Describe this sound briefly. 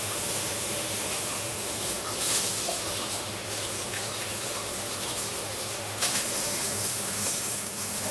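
Handheld shower spraying water onto a small dog in a plastic washtub, a steady hiss of running water.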